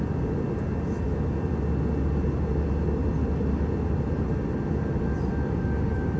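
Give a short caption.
Steady jet airliner engine drone heard from inside the passenger cabin: a low rumble with faint steady whining tones above it.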